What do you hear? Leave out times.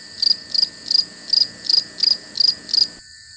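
Night insect chorus of crickets, a steady high pulsing trill.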